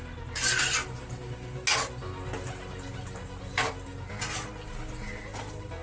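Steel ladle stirring and scraping diced potatoes and carrots in masala around a kadhai, with several sharp metal-on-metal clinks, the loudest a little over one and a half seconds in.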